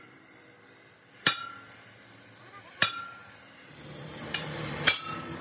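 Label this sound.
hammer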